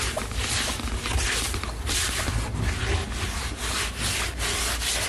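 Straw brush scrubbing the inner clay wall of a tandoor oven in quick rasping strokes, roughly two or three a second, knocking loose soot and grit before bread is baked.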